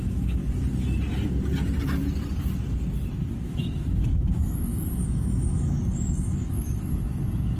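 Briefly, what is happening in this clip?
City road traffic: a steady low rumble of vehicle engines and road noise.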